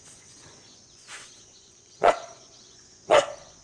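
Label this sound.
dog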